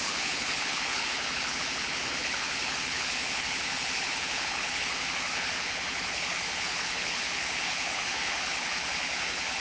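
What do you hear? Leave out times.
Large vertical band saw running and ripping planks of mango wood fed through by hand: a steady, continuous cutting noise from the blade in the timber, with the machine running underneath.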